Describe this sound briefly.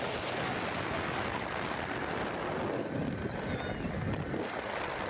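Wind rushing over a phone microphone together with the zip-line trolley's pulleys running along the steel cable during a fast ride.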